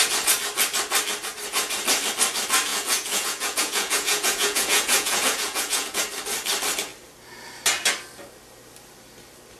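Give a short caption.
Leatherman Blast multi-tool's folding saw blade cutting through a small piece of scrap wood in quick back-and-forth strokes.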